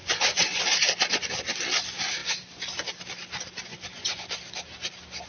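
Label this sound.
paper wrapper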